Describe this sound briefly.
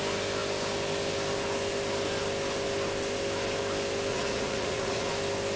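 Aquarium pumps running with a steady hum and an even hiss of bubbling water.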